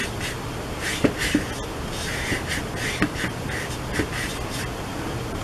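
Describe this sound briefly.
Paintbrush strokes brushing and scratching faintly across wet watercolour paper, a flat brush laying in a wash.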